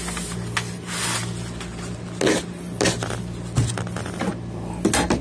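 A few sharp knocks and scrapes as a pineapple and a kitchen knife are handled on a tabletop, the knocks clustered in the second half, over a steady low hum.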